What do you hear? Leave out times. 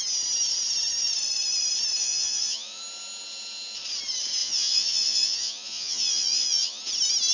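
Handheld electric power tool working steel. Its motor spins up with a whine.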